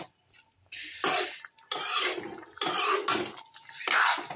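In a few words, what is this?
spatula stirring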